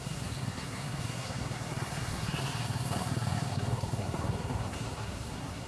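Outdoor ambience: a steady low rumble with a few faint, short high chirps.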